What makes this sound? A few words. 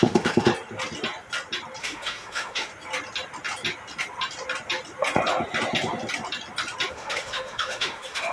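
clock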